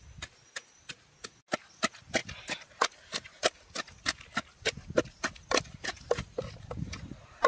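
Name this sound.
chopping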